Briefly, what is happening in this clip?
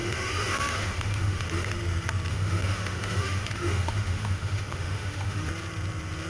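Snowmobile engine under way, its pitch rising and falling several times as the throttle is worked, with scattered small ticks of snow thrown up against the machine.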